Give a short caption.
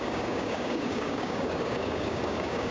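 Double-stack intermodal freight train's well cars rolling past on the rails: a loud, steady rumble of wheels on track.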